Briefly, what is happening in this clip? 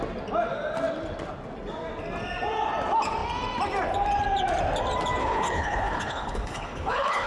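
Badminton rallies on several courts in a large hall: rackets hitting shuttlecocks with many sharp clicks, and court shoes squeaking in short rising and falling chirps, over many voices echoing in the hall.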